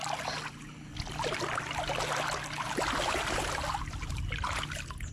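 Water splashing and sloshing as a hand-held fish is let go into the river and a hand swishes through the water, with the loudest splashing about three seconds in.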